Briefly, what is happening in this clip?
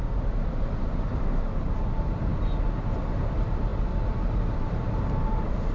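Car driving, a steady low drone of engine and road noise.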